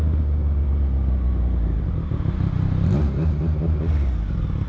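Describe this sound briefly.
Motorcycle engine running at low speed in traffic.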